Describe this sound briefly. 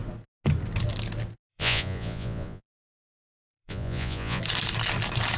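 Foil trading-card pack wrappers crinkling and tearing as packs are ripped open by hand.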